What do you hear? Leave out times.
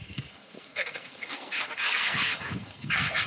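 Vultures squabbling at a carcass: several bursts of harsh hissing and screeching calls.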